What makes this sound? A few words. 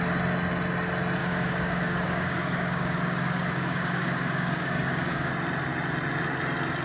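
tractor engine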